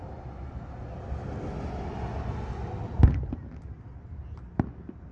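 Aerial firework shells bursting: one loud bang about two and a half seconds in and a shorter, sharper bang near the end, over a steady background noise that swells before the first bang.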